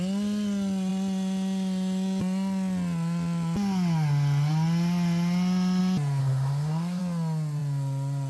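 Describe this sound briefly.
Stihl two-stroke chainsaw cutting mahogany, running at high revs with its pitch sagging as the chain loads up in the cut and climbing again as it frees, with several sudden jumps in pitch and loudness.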